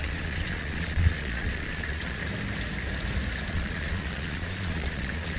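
Steady splashing and trickling of water from a garden fountain, over a low rumble, with a brief low thump about half a second in.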